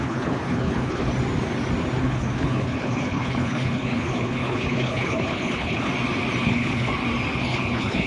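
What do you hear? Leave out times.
Taiwan Railways EMU500 electric commuter train at the platform, running with a steady electrical hum, as it gets under way.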